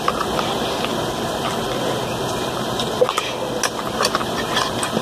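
A thin plastic utensil clicking and scraping against the inside of a metal can of canned lunch meat as the meat is pried loose. A few scattered sharp clicks, the two loudest about three and three and a half seconds in, over a steady background hiss.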